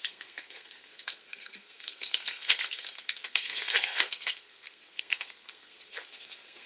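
Handling noise: a rapid run of small, sharp crackling clicks, densest from about one and a half to four seconds in.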